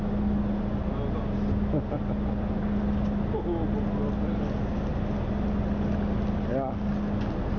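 A parked coach running at idle with its front door open: a steady engine and machinery hum with one constant drone that cuts out shortly before the end. Faint voices.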